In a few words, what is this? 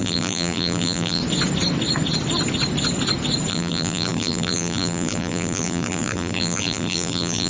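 insects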